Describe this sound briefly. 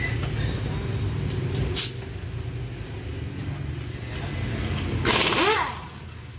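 A compressed-air tool working on a scooter's rear wheel at a tyre shop.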